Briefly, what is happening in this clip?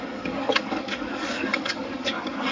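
Close-miked eating sounds: wet chewing and lip smacks in irregular clicks.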